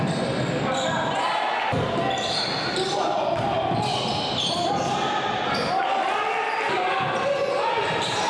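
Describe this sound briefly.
Live game sound in a basketball gym: a basketball bouncing on the hardwood court amid indistinct voices of players and spectators, echoing in the large hall.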